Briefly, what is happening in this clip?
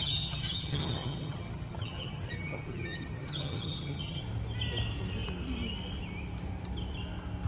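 Birds chirping and calling in short repeated phrases over a steady low hum of outdoor background noise.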